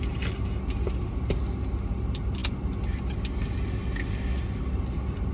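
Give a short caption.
Steady low road rumble inside a moving car's cabin.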